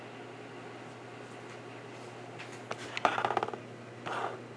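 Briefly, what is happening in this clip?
Kitchen clatter: a handful of short clunks and knocks from dishes and cupboards, spread through, over a steady low appliance hum.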